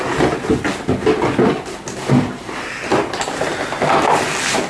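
Thin clear plastic packaging tray being handled: irregular crinkles, taps and rustles of plastic, a little busier about three and a half seconds in.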